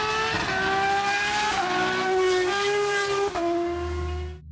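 The rally car's naturally aspirated Formula Renault 3.5 V6 accelerating hard, its note climbing and then dropping sharply twice as the paddle-shift gearbox changes up. Near the end the engine cuts off abruptly and a low steady hum takes over.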